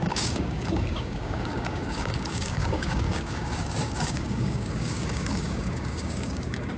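Dry twigs and grass of a bird nest scratching and crackling as a gloved hand pulls it out of a plastic dryer vent hood. Scattered clicks run through it, with a sharper knock about two and a half seconds in, over a steady low rumble.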